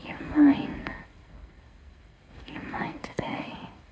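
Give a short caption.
A woman whispering softly close to the microphone in about five short phrases, with pauses between them.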